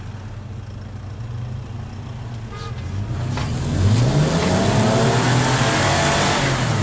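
Engines of the towing vehicles, the nearest a Toyota FJ Cruiser hitched to the boat trailer, revving up from about two and a half seconds in, held high and loud, then dropping off near the end. They are straining under load to drag a stuck boat on its trailer out of a pit.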